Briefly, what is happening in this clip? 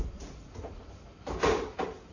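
Kitchen handling sounds.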